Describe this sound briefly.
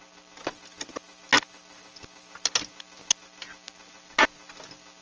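Scattered small metallic clicks and taps from a precision screwdriver, screws and the metal case panels as a mini PC firewall appliance is taken apart: about seven sharp clicks with silence between.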